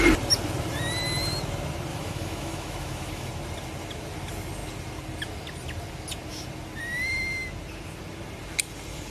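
A loud steady hum cuts off suddenly just under half a second in. Then, over a low background rumble, an infant long-tailed macaque gives two short squeaky calls that rise and then hold, about six seconds apart.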